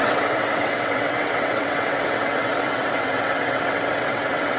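Handheld embossing heat tool running steadily: an even rush of blown air with a steady motor hum, melting glitter embossing powder on a stamped sentiment.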